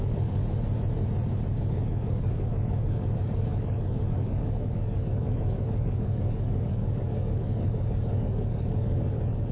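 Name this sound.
ship engine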